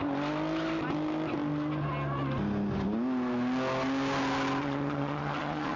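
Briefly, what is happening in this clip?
Cars drifting: engines held at high revs, rising and falling with the throttle, over tyres squealing and skidding. The sound changes abruptly a few times as one car's run gives way to another's.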